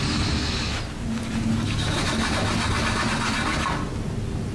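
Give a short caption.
Lint-free cloth rubbing quickly back and forth over a mahogany curtain pole, buffing a filled repair coated with liquid scratch cover to bring back its sheen.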